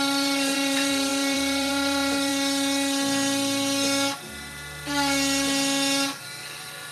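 Craft Dremel rotary tool with a ballpoint tip, grinding whisker lines into burned wood. It gives a steady high whine for about four and a half seconds, breaks off briefly, runs again for about a second, then stops.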